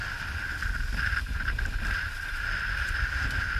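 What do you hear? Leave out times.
Wind buffeting the microphone and water rushing past the hulls of a Hobie 16 catamaran sailing fast, with a steady high whine over the rush.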